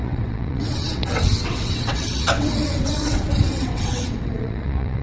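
Hobby servos in an R2-D2 dome whirring in a quick run of short spurts as they swing the dome panels open and shut on their hinges, starting about a second in and stopping about four seconds in. They are running well on a regulated 5-volt supply.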